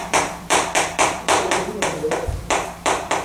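Chalk writing on a blackboard: a run of sharp taps and short scrapes, about three to four strokes a second.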